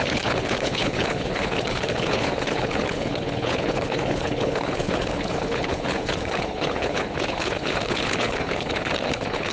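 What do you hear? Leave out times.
Steady wind rushing over the microphone of a moving motorcycle, with the motorcycle's engine running underneath at an even cruising speed.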